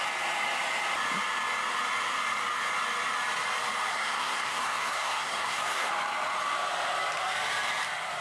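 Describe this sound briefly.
Handheld electric hair dryer blowing steadily, used to dry a wet kitten's fur.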